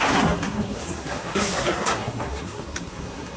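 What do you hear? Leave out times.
Hitachi ZX470R hydraulic excavator's diesel engine running steadily under load.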